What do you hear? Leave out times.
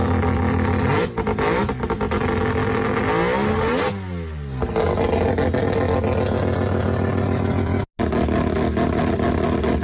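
Mazda RX-3 rotary (Wankel) engine running at a fast, uneven idle, breathing through open velocity-stack intakes.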